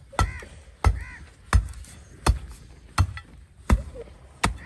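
A long iron digging bar jabbed down into damp earth, tamping the soil around a wooden stake: seven sharp strikes, evenly spaced, about three every two seconds.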